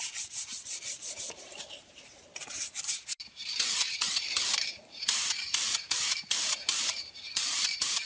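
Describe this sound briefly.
Fine sandpaper rubbed back and forth by hand over a lacquered wooden mallet head, a light sanding between lacquer coats.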